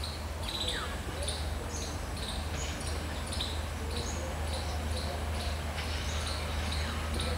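Birds calling in the trees: many short, high chirps repeating about twice a second, with an occasional falling note. A faint low steady hum lies underneath.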